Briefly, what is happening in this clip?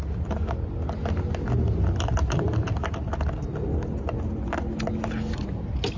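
Handling noise from a hand-held phone: scattered clicks and rustles.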